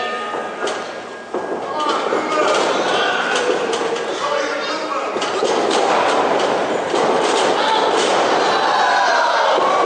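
Wrestling crowd noise echoing in a gymnasium hall, with repeated sharp thuds and clangs from the wrestling ring, busiest in the second half.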